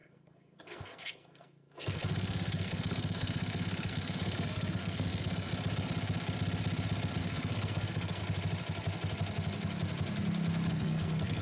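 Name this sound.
motorcycle engine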